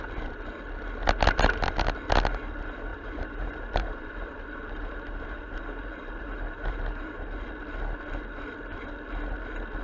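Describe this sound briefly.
Bicycle rolling over pavement: a steady rumble of tyres and wind, with sharp knocks and rattles from bumps several times.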